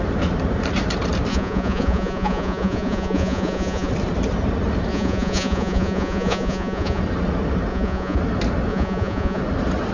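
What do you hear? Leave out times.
Steady airliner cabin noise in flight, a constant hum of engines and airflow.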